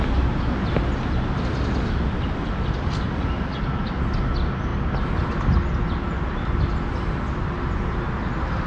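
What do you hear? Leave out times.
City street ambience: a steady low rumble of traffic, with birds chirping in short calls from the roadside trees.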